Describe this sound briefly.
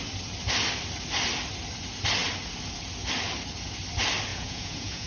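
C11 325, a C11 tank steam locomotive, standing with steam up.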